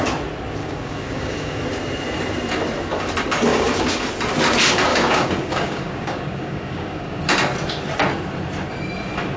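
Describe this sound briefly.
1975 KONE inclined traction elevator.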